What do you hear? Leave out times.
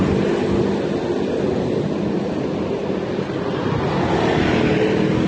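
Street traffic, with motorcycles and cars running close by as a steady, loud drone.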